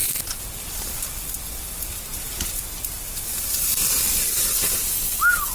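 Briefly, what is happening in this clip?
New York strip steaks sizzling over campfire coals as they char.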